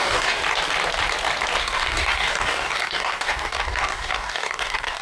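Crowd applauding, many hands clapping in a dense patter that begins to thin near the end.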